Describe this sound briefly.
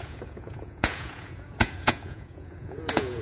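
Consumer fireworks going off: a string of about eight sharp bangs at uneven spacing.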